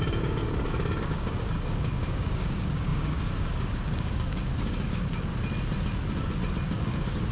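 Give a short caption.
Steady riding noise from a motorbike in city traffic in the rain: engine and tyre hiss on the wet road with surrounding vehicles.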